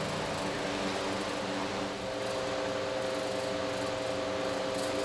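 A steady mechanical hum: an even rushing noise with several held low tones under it.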